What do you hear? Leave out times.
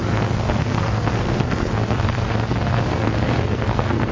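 DJI F550 hexacopter's motors and propellers running in steady flight: a steady low hum with wind rushing over the microphone.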